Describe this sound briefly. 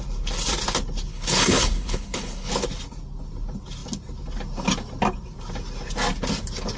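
Plastic wiring-harness clips being pried up and pulled free from a car headliner.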